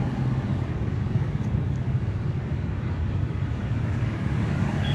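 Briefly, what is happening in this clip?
Steady low rumble of road traffic.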